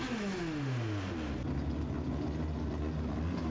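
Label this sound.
race car engine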